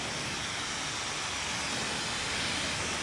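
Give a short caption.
Handheld hair dryer blowing hot air over hair.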